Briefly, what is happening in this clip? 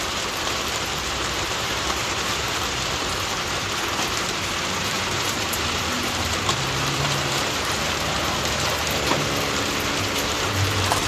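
Steady rain pattering on a surface, an even hiss.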